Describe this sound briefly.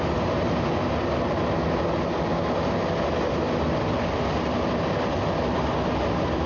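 Cabin noise of a Montreal Metro AZUR (MPM-10) rubber-tyred train running at steady speed in the tunnel: a loud, even rumble and hiss from the running gear, with faint steady tones underneath and no change in speed.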